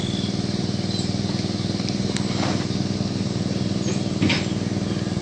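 A steady mechanical drone from a running motor or engine, even in pitch throughout, with a few faint bird chirps and small clicks over it.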